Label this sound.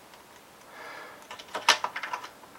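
handling noise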